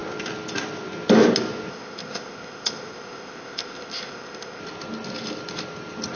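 Small steel machine screws and an aluminium channel and motor mount being handled during assembly: one sharp metallic click about a second in, a smaller click a second and a half later and a few faint ticks, over a faint steady hum.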